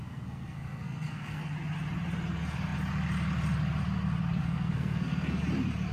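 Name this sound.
vehicle engine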